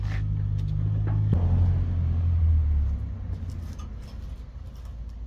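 Wood fire in a metal brazier crackling and popping with sharp irregular snaps. Under it, a low steady drone drops lower about one and a half seconds in and stops a second or so later.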